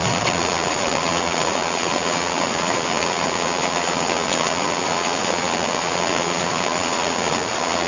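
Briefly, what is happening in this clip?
Steady rain falling on the broad leaves and undergrowth of a tropical garden, an even, unbroken hiss.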